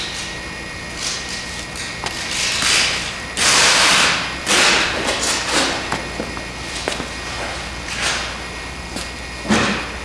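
Footsteps scuffing on a concrete floor, with rustling from clothing and a hand-held camera. There are a few short hissing swishes, the loudest about three and a half seconds in, and some light clicks.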